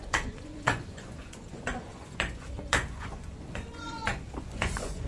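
Goats and sheep tearing and chewing leaves from a hand-held branch: irregular sharp crunching clicks, about one or two a second. A short, high animal call about four seconds in.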